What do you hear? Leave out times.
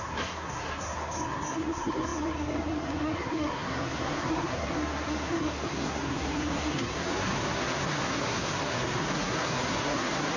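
Toyota 2UZ-FE 4.7-litre V8 running steadily and loudly, burning off raw fuel that had flooded its cylinders during a crank-no-start.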